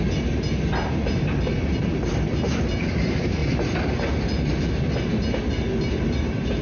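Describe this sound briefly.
Freight train of empty centerbeam flatcars rolling past: a steady rumble of steel wheels on the rails, with scattered clicks and clanks throughout.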